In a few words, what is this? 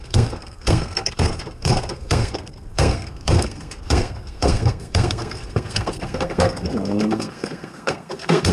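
hammer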